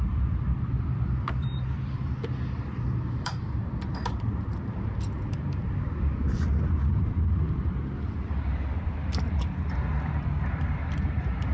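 Motorcycle engine running with a low, steady rumble that gets louder about six and a half seconds in, with a few sharp clicks over it.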